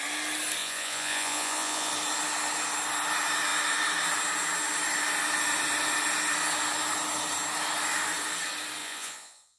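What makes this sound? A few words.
heat gun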